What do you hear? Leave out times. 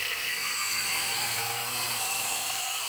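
Angle grinder cutting into the old exhaust under an Opel Manta, running steadily with its pitch shifting as it bites into the metal.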